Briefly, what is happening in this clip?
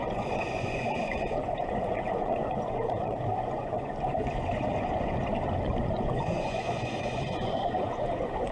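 Scuba diver's regulator breathing heard underwater through a GoPro housing.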